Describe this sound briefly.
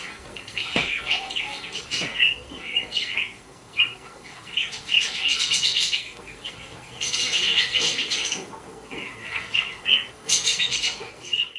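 Small parrots chirping and chattering in bursts, played back from a computer video.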